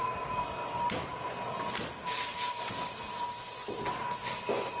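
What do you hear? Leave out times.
Brushless linear motor XY positioning stage running through a motion sequence: a steady high-pitched hum from the servo drive.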